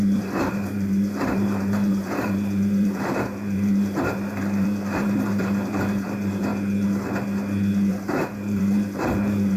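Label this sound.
washing machine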